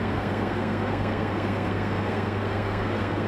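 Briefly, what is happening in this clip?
Steady hum of kitchen ventilation with a constant low drone.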